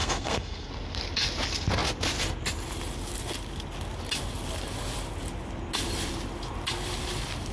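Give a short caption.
Pickaxe striking hard, dry ground.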